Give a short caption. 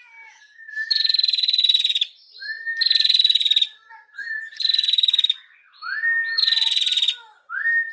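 Female prenjak calling in a repeated pattern.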